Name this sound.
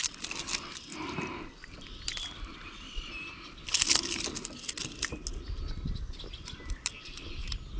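fish handling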